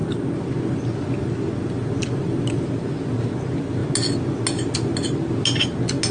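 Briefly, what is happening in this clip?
Metal spoon and fork clinking and scraping on a porcelain plate: a few single clicks.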